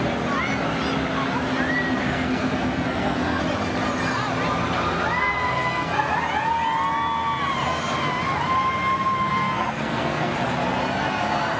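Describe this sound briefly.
Several small front-wheel-drive race cars running around a track, engines revving, their rear skid plates scraping along the asphalt, over constant crowd voices and shouts.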